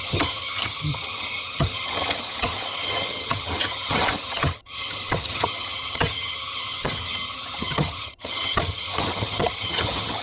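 A blade chopping wood or plant stems: a series of sharp strikes, roughly one a second, over a steady high-pitched background drone.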